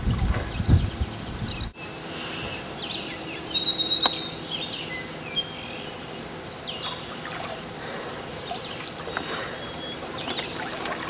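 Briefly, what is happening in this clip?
Birds chirping and trilling outdoors.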